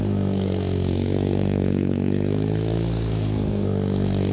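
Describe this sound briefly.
2004 Yamaha YFZ450 quad's single-cylinder four-stroke engine revving up and down again and again as it slides around on ice and snow. In several stretches there is a hiss of the spinning tyres throwing up snow and ice.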